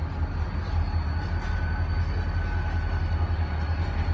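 Freight train rolling by with a steady low rumble.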